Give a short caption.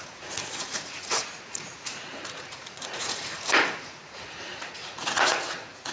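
Kitchen knife cutting a round slice of watermelon into wedges on a plastic plate.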